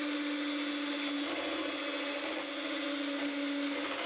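Electric hand mixer running steadily, its beaters whipping cream in a plastic bowl, with an even motor tone over the whir of the beaters. The cream is being whipped and is just beginning to thicken.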